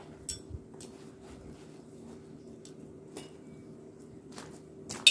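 Scattered light clicks and clinks of steel tent pegs and a peg hammer being handled and pulled from a canvas roll case, with one louder clack just before the end. A faint steady hum runs underneath.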